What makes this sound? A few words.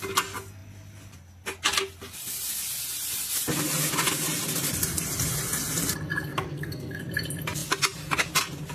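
water tap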